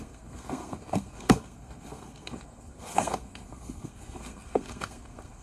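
Cardboard box being cut open and its flaps pulled back: a series of sharp taps and knocks on the cardboard, the loudest about one and a half seconds in, with a short rustling scrape about three seconds in.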